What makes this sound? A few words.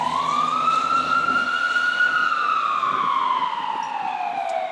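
fire engine siren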